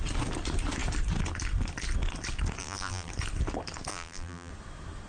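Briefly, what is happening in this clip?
A Samoyed chewing coconut close to a microphone: dense, irregular crunching and teeth clicks.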